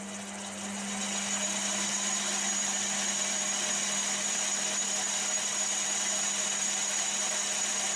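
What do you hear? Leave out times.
Chester DB10 mini lathe switched on with a click.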